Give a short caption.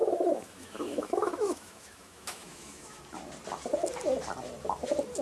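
Domestic pigeon giving repeated quacking, frog-like calls in short bouts.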